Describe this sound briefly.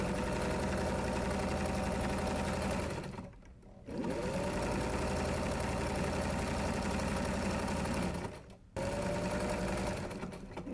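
Electric sewing machine running in long stretches. It stops or slows briefly several times and spins back up after each pause.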